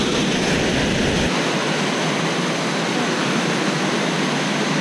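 Steady rushing of river water pouring over a low mill dam's spillway. A low rumble underneath cuts off about one and a half seconds in.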